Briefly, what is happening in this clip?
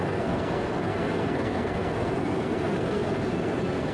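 Aircraft in flight: a steady, loud engine drone heard from inside the cabin, with a few faint steady whining tones over it.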